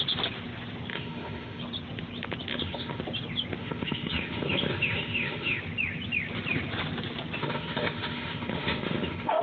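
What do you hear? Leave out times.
Young chicks peeping: faint runs of short, high, falling chirps repeated in quick series, with gaps between.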